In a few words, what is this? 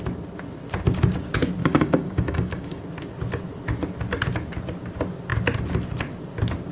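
keyboard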